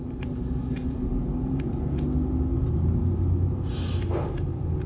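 A steady low rumble with scattered faint clicks, and a brief hiss about four seconds in.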